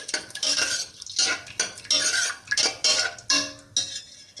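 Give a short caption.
A perforated stainless-steel spoon stirring a watery lentil mixture in a steel pressure cooker pot, scraping and clinking against the metal many times in quick succession.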